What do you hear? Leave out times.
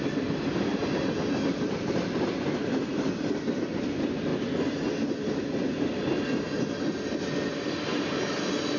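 Freight train's covered hopper cars and tank cars rolling past close by: a steady, loud rumble and rattle of steel wheels on the rails, with faint steady ringing tones over it.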